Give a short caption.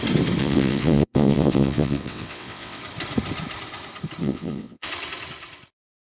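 Uneven low rumble of road traffic passing on a highway.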